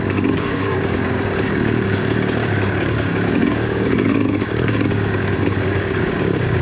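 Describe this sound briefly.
Dirt bike engine running steadily at trail-riding speed, with small rises and falls in throttle.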